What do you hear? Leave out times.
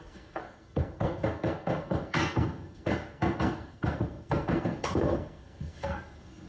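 Hammering on hardwood floor boards being installed.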